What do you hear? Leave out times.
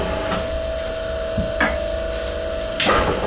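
Truck tyre being levered onto a steel rim on a tyre changer with a long steel tyre bar.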